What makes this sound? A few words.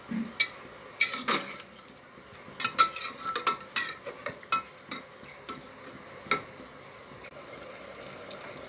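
spatula stirring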